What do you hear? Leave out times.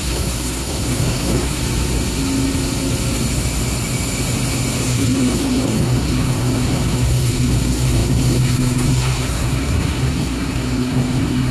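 Steady machine hum from a large Husky plastic injection molding machine running, with a constant pump tone.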